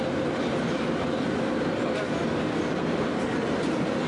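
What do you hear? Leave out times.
Metro train running, heard from inside the carriage.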